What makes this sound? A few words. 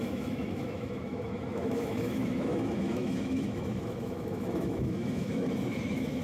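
train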